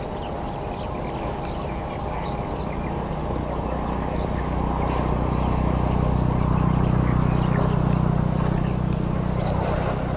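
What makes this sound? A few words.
ambience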